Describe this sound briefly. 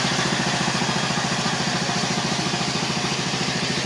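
Engine of a homemade bandsaw mill running steadily.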